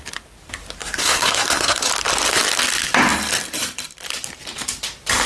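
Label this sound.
plastic bag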